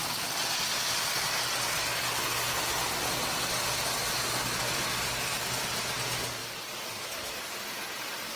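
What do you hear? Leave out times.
Lionel O-gauge toy trains running on three-rail track.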